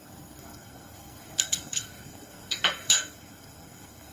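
A steel spoon clinking against a bowl and the pot as cornflour slurry is spooned into the gravy: two clusters of quick taps, the last tap the loudest, over the faint bubbling of the simmering gravy.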